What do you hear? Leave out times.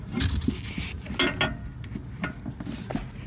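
Scattered light metallic clicks, taps and scrapes as a transmission dipstick tube is worked into place among the exhaust headers and frame of a 2005 Ford F-150.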